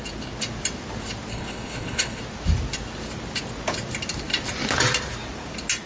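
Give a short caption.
Irregular small metallic clicks and scrapes of a screw and tool against the stainless-steel bracket and housing of a commercial ice shaver as the screw is fitted by hand.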